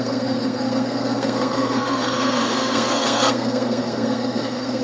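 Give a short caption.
Bandsaw running with a steady motor hum while its blade cuts a small hickory wedge blank.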